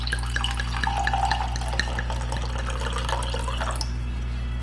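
Red wine poured from a bottle into a wine glass, splashing and dripping as it fills, with the pour ending about four seconds in. A steady low hum runs underneath.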